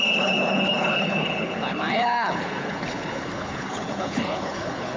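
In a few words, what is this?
signal tone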